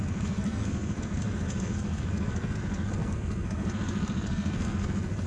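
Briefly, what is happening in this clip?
Small outboard motor on an inflatable dinghy running steadily, with an even, unchanging engine hum.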